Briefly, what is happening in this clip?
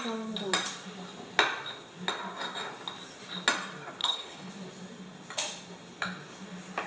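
Metal spoons clinking and scraping in small glass baby-food jars: about a dozen sharp, irregular clinks, some with a short ring.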